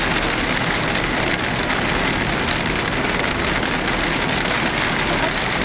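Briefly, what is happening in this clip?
Heavy rain drumming steadily on a 4x4's windscreen and roof, heard from inside the cabin, with the low running noise of the vehicle underneath.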